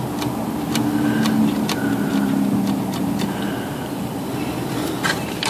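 Light metallic clicks from a Smith Corona typewriter's power spacer and escapement levers being moved by hand, a few scattered ticks with the two sharpest near the end, over a faint low hum.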